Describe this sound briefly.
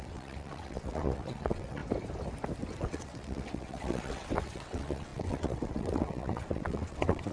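Gusty wind buffeting the microphone over choppy harbor water slapping against floating docks that are rocking hard, in uneven swells.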